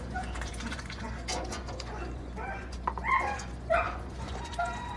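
Ducks feeding from a food bowl and water dish: scattered sharp clicks of bills against the dishes, with a few short calls about three to four seconds in.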